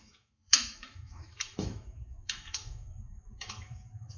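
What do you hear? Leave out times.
Torque wrench clicking on the crankshaft main bearing cap bolts as they are tightened to about 42 ft-lb.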